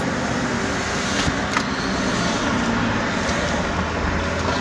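Car driving in traffic heard from inside the cabin: steady engine and road noise, with two light knocks about one and a half seconds in.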